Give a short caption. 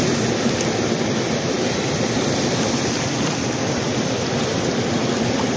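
Steady rush of a fast, high-running river flowing over rocks.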